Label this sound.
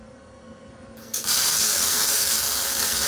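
welder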